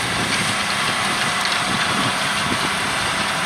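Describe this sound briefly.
John Deere 6R 215 tractor's six-cylinder diesel engine running under load as it pulls a five-furrow plough through the soil, with scattered clicks and rattles.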